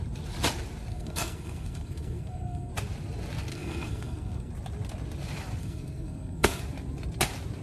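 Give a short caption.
Machete chopping through dry grass and brush stalks: six sharp cuts at uneven intervals, with the vegetation rustling between them.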